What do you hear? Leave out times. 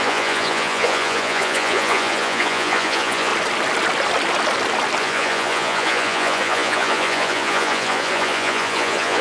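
The Gallatin River running shallow over a rocky bed: a steady rush of flowing water with small gurgles and the odd slightly louder splash.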